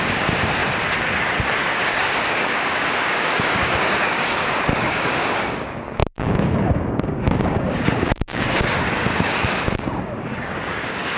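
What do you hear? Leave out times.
A homemade battery of 27 Weco rockets chain-fired by tape match.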